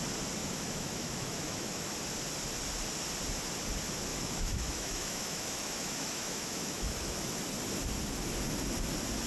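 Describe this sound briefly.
Steady rushing of the Carbon River over its rocky bed below a suspension bridge.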